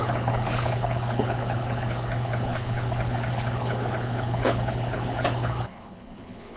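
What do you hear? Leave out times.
Homemade hot-plate Stirling engine with copper end-cap cylinders running fast, a rapid steady whirring rattle of its crank and connecting rods over a low steady hum. It is running unbalanced, with its connecting rods loosely attached.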